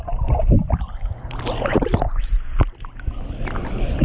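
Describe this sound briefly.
River water heard from just below the surface: a muffled, continuous rushing and gurgling of water moving past the microphone.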